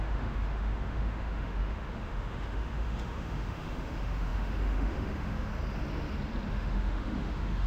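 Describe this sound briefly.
City road traffic: cars and buses passing with a steady low rumble of engines and tyres.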